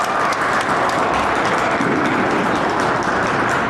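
Audience applauding: many hands clapping in a dense, steady patter that eases a little near the end.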